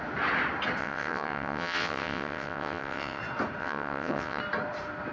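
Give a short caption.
Irregular clanks and rattles of steel reinforcing bars being handled on a rebar bending machine's table, with the machine's motor not running. About eight separate knocks come at uneven intervals over a steady background noise.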